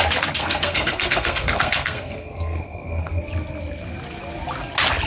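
Water splashing and draining through a perforated plastic fish-sorting basket as it is worked in a catfish pond. A rapid patter of splashes lasts for about two seconds, then quieter sloshing, and one sharp short hit comes near the end.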